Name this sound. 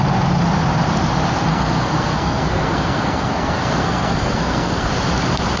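wind noise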